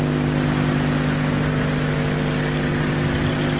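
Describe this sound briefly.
Steady electrical buzzing hum with hiss.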